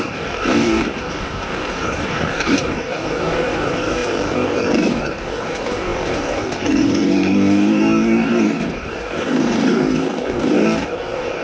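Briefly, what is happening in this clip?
Dirt bike engine under way on a trail, the throttle opened and closed in surges so the engine note repeatedly rises and falls.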